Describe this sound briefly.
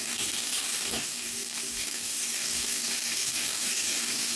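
King mackerel steak frying in butter and garlic in a nonstick skillet.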